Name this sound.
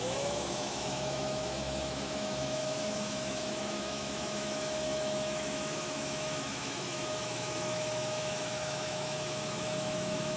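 vacuum cleaner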